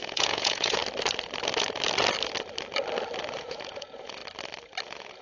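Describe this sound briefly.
Mountain bike rattling and clattering down a rough dirt trail: quick irregular knocks from the chain, frame and suspension over tyre noise.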